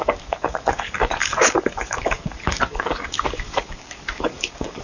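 Close-miked chewing of soft durian flesh: irregular wet smacks and clicks of the mouth, then the rustle of plastic gloves as hands dig into the durian husk near the end.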